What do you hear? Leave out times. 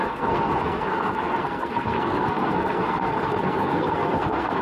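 Onewheel XR electric board rolling over a loose gravel trail: the tyre crunching and popping on the gravel in a continuous patter of small ticks, over a steady whine from the hub motor.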